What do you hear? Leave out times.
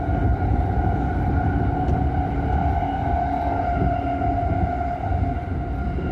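Electric commuter train running, heard from inside the car: a steady rumble of wheels on rail under a steady electric motor whine.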